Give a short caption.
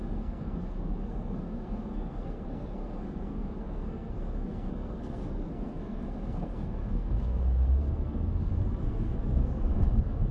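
Car driving on the road.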